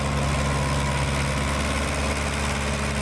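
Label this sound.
tractor engine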